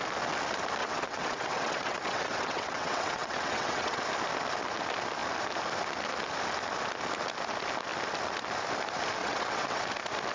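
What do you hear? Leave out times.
Steady rush of airstream and engine noise in the open cockpit of a PT-13 Stearman biplane in flight, the wind buffeting the microphone.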